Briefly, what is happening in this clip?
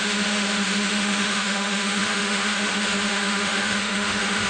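Multirotor drone's motors and propellers humming steadily, a constant pitched buzz over a hiss.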